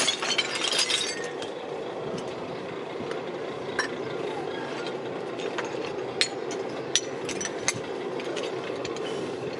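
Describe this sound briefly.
Metal tongs and rods clinking and clattering by hand.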